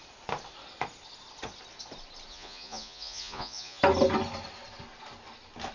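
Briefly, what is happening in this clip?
Large hollow bamboo tubes knocking and clattering as they are handled and set against rock.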